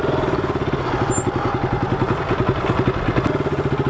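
KTM RC motorcycle's single-cylinder engine running at low revs near idle, a steady rapid train of exhaust pulses.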